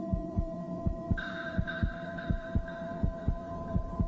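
Heartbeat: paired low lub-dub thumps repeating about every three-quarters of a second, over a steady hum. Higher steady tones join the hum about one and a half seconds in.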